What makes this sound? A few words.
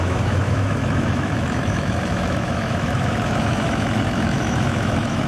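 car engine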